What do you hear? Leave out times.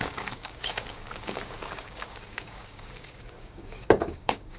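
Dyed gym chalk slices and blocks crushed and crumbled by hand: dry crunching and crackling as the chalk breaks down into powder, with sharp snaps scattered throughout.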